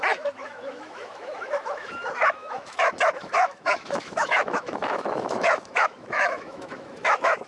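Dogs barking: many short, sharp barks in quick, irregular runs.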